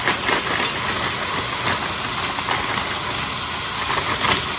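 Steady sizzling hiss from a hot pot of sautéed ham, green peppers and tomato sauce as frozen corn kernels are poured in, with a few light clicks of kernels landing.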